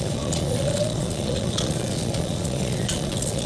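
Close-miked eating sounds: chewing and a few sharp little crunches as a dried seaweed snack is bitten and eaten, over a steady low background hum.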